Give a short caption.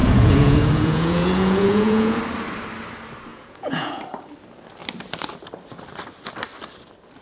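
Motorcycle engine running and revving.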